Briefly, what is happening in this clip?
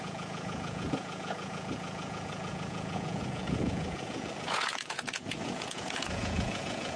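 A car tyre rolling over and crushing crunchy objects: several clusters of sharp cracking and crunching, over the steady hum of the car's idling engine.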